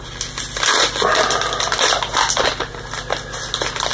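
Foil wrapper of a Pokémon TCG booster pack crinkling as it is handled and torn open, a run of crackly rustles, the loudest about a second in and again about two seconds in.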